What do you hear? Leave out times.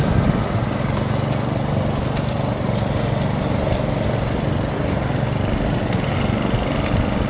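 Diesel engine of a High Speed Train power car running steadily as the train crosses slowly, with wind buffeting the microphone.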